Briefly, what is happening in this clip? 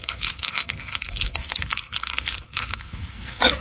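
Plastic wrapper of a new bearing being crinkled and torn open by hand.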